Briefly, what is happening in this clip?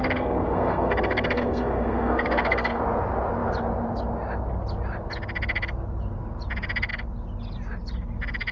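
Frogs croaking from the reeds.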